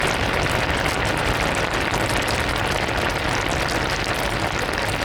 Sound effects > Objects / House appliances
Kitchen cooking sound recorded in stereo. Boiling water and sizzling vegetables in the backround.